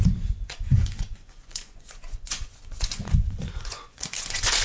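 Foil wrappers of 2021 Donruss Baseball hobby card packs being torn open and crinkled by hand, with a few soft knocks of cards being handled, and a longer tearing sound near the end.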